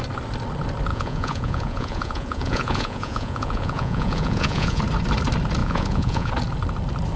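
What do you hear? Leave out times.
Mountain bike riding down a dirt trail: a steady low rumble of tyres on dirt and rushing air, with frequent clicks and rattles from the bike over the bumps.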